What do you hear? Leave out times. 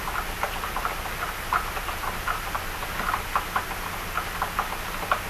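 Typing on a mechanical keyboard with lubed silent red linear switches fitted with light 20 g actuation / 25 g bottom-out springs: a steady, fast patter of keystrokes.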